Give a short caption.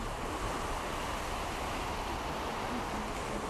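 Strong wind and choppy sea: a steady rushing noise of wind buffeting the microphone over small waves.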